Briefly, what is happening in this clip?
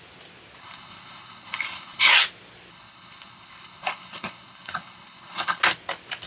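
Steel saw chain (3/8-inch pitch) being handled and fitted around a chainsaw guide bar on a wooden table: loose links clicking and rattling and dragging against the bar and tabletop.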